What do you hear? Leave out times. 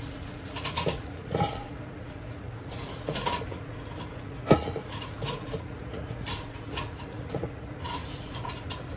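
Chicken wings deep-frying in a wok of hot oil, sizzling steadily, while a metal slotted skimmer clinks and scrapes against the wok and its wire draining rack as the wings are lifted out.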